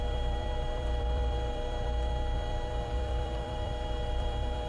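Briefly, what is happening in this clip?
Canon Selphy CP1300 dye-sublimation photo printer printing.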